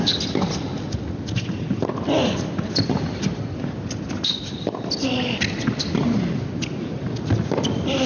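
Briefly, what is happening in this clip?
A tennis rally on an indoor hard court.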